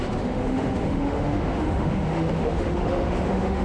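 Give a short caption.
Streetcar running along its track, heard from inside the car.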